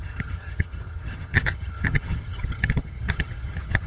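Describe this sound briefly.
Framed Alaskan fat-tire bike ridden along a dirt singletrack trail: steady tyre rumble with frequent knocks and rattles of the bike over bumps, and wind on the microphone.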